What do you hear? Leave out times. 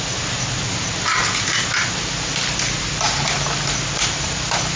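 Scattered light clicks and taps.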